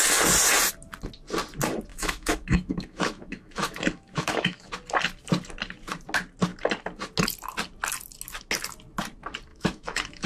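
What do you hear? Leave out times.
Close-miked bites and chewing of a large handmade burger with lettuce, patty and fried egg.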